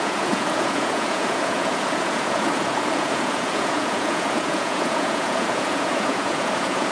The sound of the river
Zoom H2n MS+XY +Spatial audio
28 July 2016, 13:29